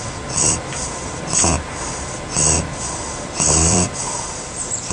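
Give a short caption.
Pug asleep, snoring and wheezing.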